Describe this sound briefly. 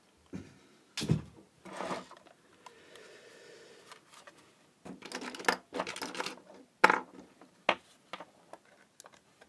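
Small plastic LED driver case being handled and pried at its clip-together seam with a screwdriver: irregular plastic clicks, taps and scrapes, with a few sharper clicks.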